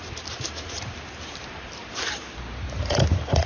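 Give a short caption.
Metal cooking utensils clinking and clattering.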